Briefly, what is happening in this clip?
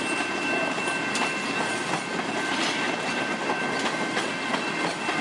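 Loaded coal cars of a freight train rolling past, their wheels clattering over the rails with a steady high-pitched squeal from the curving track.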